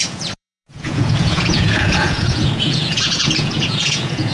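Small birds chirping in short, repeated calls over a low background rumble, with a moment of dead silence about half a second in.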